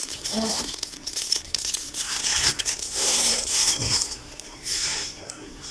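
Crinkling and rustling of aluminium foil as a plate of fried qatayef is handled, with a few light clicks.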